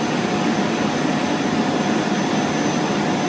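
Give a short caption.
A machine running steadily: an even drone with a thin, steady whine held over it, unchanging throughout.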